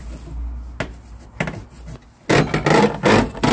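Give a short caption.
Handling noise from a diesel heater unit being moved and set onto its wooden mount: irregular knocks, bumps and rubbing of its plastic casing.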